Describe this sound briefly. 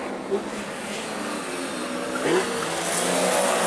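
Mk2 Ford Escort rally car's engine approaching and revving hard.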